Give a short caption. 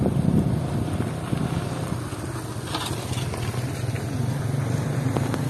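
Motorcycle engine running steady while riding slowly along a gravel road.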